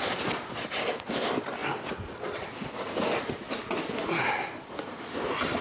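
Handling noise from unpacking a heavy amplifier: foam packing blocks rubbing and scraping and a cloth dust bag rustling as the unit is pulled free of its box, in short irregular scuffs.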